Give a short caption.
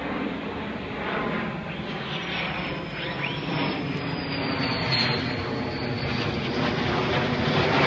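McDonnell Douglas F-15 fighter jet's twin turbofan engines during a flypast.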